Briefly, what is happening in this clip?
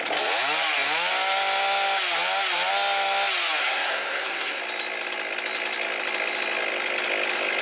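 Husqvarna 266 XP two-stroke chainsaw running on its freshly rebuilt carburetor.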